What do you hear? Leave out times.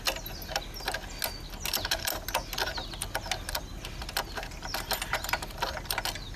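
Steel Allen key clicking and clinking in the bolt head of a front axle slider as it is turned and re-seated to tighten the bolt.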